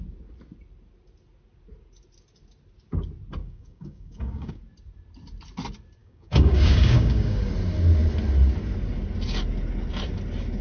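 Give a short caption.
Inside the cabin of a 1977 Chevrolet Camaro.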